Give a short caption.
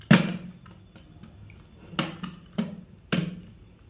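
Plastic toy cars being handled on a wooden tabletop: repeated clacks as they are set down and knocked together, with short rolling and scraping rubs of their wheels on the wood.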